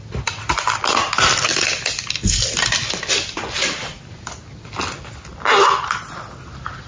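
Small plastic containers and packaging of slime add-ins being handled: a quick run of clicks, rattles and crinkles, then a short crinkle about five and a half seconds in.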